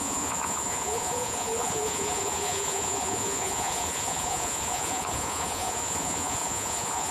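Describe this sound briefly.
Steady, high-pitched, unbroken chirring of insects, with fainter lower pulsed trills coming and going beneath it and a couple of brief clicks.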